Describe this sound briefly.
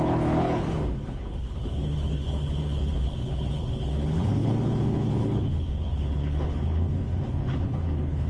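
Off-road vehicle's engine, heard from inside the cab, revving up and easing off several times as it climbs over dirt hills, its pitch rising under load and dropping back between climbs.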